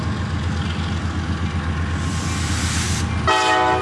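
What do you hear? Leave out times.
Diesel freight locomotive sounding its multi-chime air horn as it nears a grade crossing.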